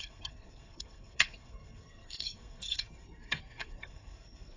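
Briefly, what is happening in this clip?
A few faint clicks and short scraping rustles of metal parts being handled by hand in a car engine bay.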